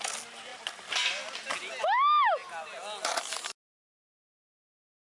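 Skateboard on a concrete skatepark ledge, with sharp clacks and scraping and voices talking. About halfway through comes a loud high call that rises and falls once. The sound cuts off abruptly about three and a half seconds in, leaving silence.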